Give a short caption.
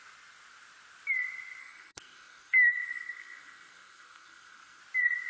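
Serotine bat calls: four short, whistle-like chirps, each opening with a quick downward slide and trailing off as a fading tone. The third chirp is the loudest.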